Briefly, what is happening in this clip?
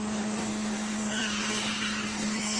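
Rock-N-Roll carnival ride running.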